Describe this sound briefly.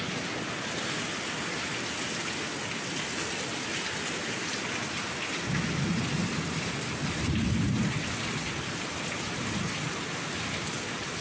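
Steady heavy rain.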